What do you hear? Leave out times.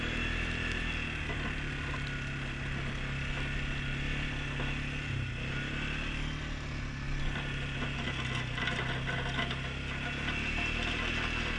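ATV engine running as it is ridden, its pitch rising and falling with the throttle.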